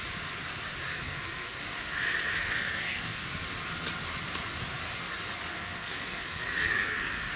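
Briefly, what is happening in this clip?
Steady high-pitched chorus of insects trilling without a break, over a faint low rumble.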